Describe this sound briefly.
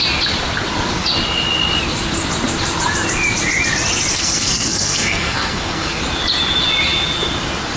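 Recorded forest ambience with birdsong: scattered high chirps and calls over a soft steady background.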